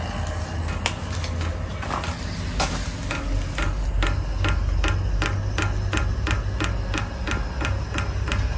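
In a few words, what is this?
diesel heater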